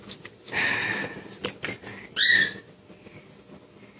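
Doberman pinscher giving one short, high-pitched whine about two and a half seconds in, after some soft rustling of a hand petting its coat.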